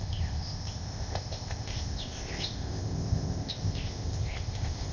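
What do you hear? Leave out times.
Dense, steady, high-pitched insect chorus, with footsteps along the trail.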